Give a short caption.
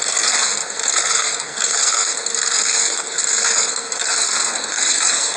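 Sleeve labeling machine running with a steady motor hum and high whine.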